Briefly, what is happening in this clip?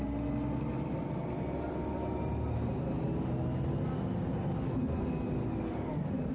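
Volgabus-5270.G4 city bus's Weichai WP7NG280E51 compressed-natural-gas engine heard from inside the cabin, pulling as the bus accelerates away from a standstill. The engine note rises as it moves off, holds steady under load.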